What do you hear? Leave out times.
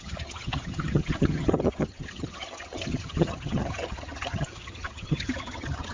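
Water running from an outdoor tap through a hose and splashing over vegetables being washed by hand in a basin.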